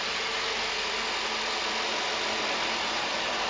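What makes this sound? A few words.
car engine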